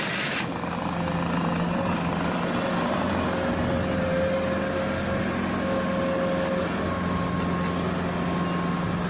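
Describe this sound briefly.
Bobcat T650 rubber-track skid steer loader running and driving on gravel: a steady diesel engine hum with a whine that comes and goes.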